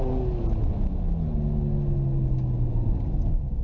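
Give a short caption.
Porsche 911 flat-six engine with the muffler deleted, heard inside the cabin, revving up and falling back again and again as the car accelerates and slows between cones.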